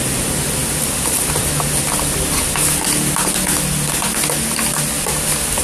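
Irregular clicks and taps of a plastic spoon against a plastic tub while slime is stirred and scooped, starting about a second in.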